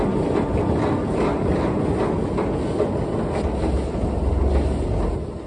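Gym cardio machine running, with a steady mechanical whirr and a regular stride beat a little more than once a second; it quietens near the end.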